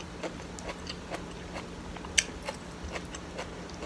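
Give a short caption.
Close-up eating sounds of a person eating fried rice noodles.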